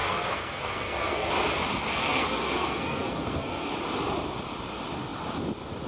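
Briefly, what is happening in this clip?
Airbus A330-343's Rolls-Royce Trent 700 turbofans at taxi power, a steady jet rush and hiss, mixed with wind buffeting the microphone.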